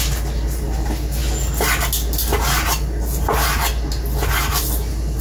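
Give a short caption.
Kitchen knife slicing raw chicken breast into strips on a wooden cutting board: irregular soft knocks of the blade reaching the board, with a few sharper taps among them.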